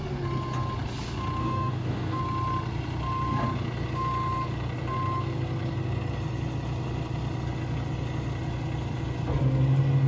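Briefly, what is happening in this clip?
Diesel engine of a Peterbilt 567 tri-axle dump truck running and revving as it manoeuvres.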